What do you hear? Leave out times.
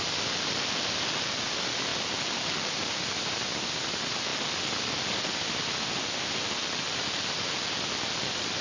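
Dry-ice blasting gun firing a loud, steady hiss of compressed air and dry-ice pellets, blasting limescale off stainless-steel machinery.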